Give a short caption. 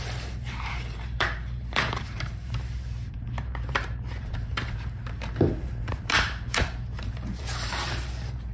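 Plastic pry tool scraping along the seam of an HP Pavilion x360 laptop's bottom case and popping its retaining clips loose, heard as scattered sharp clicks and snaps with stretches of scraping in between, over a steady low hum.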